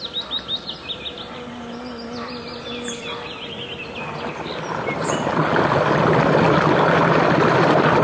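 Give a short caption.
Birds calling.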